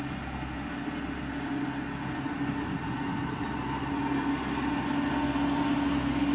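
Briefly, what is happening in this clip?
A single-drum road roller's diesel engine running steadily as it compacts crushed stone.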